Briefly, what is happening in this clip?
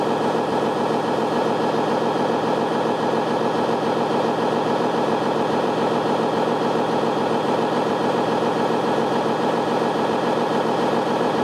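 RC model FLF Panther airport fire truck running its foam monitor.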